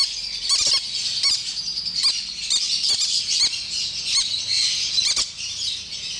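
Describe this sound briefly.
Young red-factor pineapple green-cheeked conures calling without pause, a dense high-pitched squawking chatter, with frequent short clicks and knocks throughout.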